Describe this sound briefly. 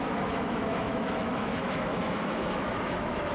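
Boeing 787-8 airliner's Rolls-Royce Trent 1000 turbofans at takeoff power as it climbs out overhead.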